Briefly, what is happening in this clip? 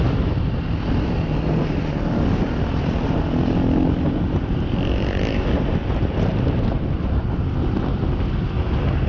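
Trail motorcycle engine running under way, its revs rising and falling, with wind noise buffeting the microphone.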